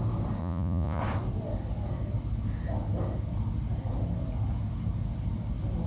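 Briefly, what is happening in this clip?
Insect chirping steadily in a high, evenly pulsed trill, over a faint low hum.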